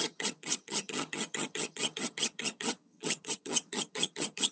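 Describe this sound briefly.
Flat hand file rasping across the metal of an old TNC bench vice.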